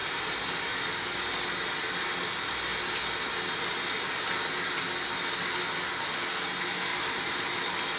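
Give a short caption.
Water running steadily from a salon shampoo basin's faucet, rinsing shampoo out of hair and splashing into the basin.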